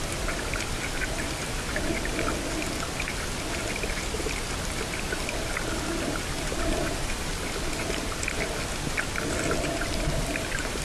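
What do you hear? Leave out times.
Muffled underwater sound picked up by a camera held under water: a low steady wash with scattered faint clicks and crackles.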